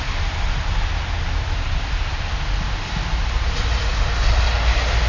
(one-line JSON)
{"title": "all the mornings of the ... - aug 14 2013 wednesday 07:11", "date": "2013-08-14 07:11:00", "latitude": "46.56", "longitude": "15.65", "altitude": "285", "timezone": "Europe/Ljubljana"}